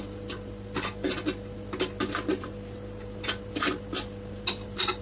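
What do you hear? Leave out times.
Irregular small clicks and metallic taps of hand tools against a stainless steel stove top and its burner fittings, as pliers grip and turn a burner's gas pipe fitting.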